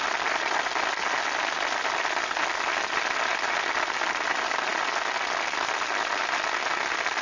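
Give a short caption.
Crowd applauding steadily.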